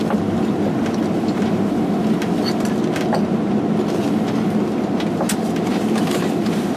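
Class C motorhome on a 2001 Chevy chassis driving slowly, heard inside the cab: a steady engine and road rumble with a few light knocks.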